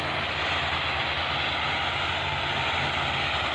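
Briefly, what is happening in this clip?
Belarus tractor diesel engines running hard under heavy load, pulling a stuck, fully loaded sugarcane trolley. The engine noise is loud and steady.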